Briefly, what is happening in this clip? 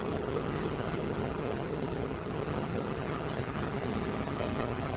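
Heavy highway traffic: buses and other vehicles passing close by, their engines and tyres making a loud, steady rush.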